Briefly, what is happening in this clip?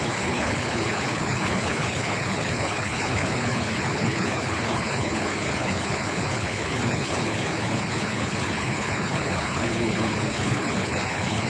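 Steady rushing of water flowing from a mountain spring over rock, an even hiss with no change in level.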